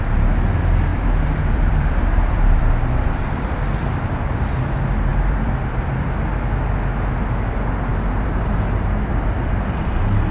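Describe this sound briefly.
Steady low rumble of road traffic, with a low hum that shifts in pitch now and then.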